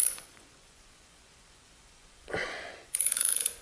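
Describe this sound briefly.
Hand socket ratchet clicking in short bursts while turning the muffler hanger bolt on a motorcycle exhaust, followed later by a few single sharp metal clinks.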